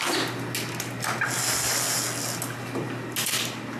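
Rustling of curtain fabric and handling noise as curtains are pushed aside: a sharp rustle right at the start, another stretch of rustling in the middle and a short one near the end, over a steady low hum.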